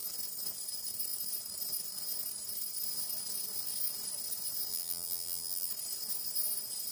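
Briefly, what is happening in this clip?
Ultrasonic non-woven sleeve-making machine running: a continuous mechanical clatter and hum with a steady high-pitched whine over it.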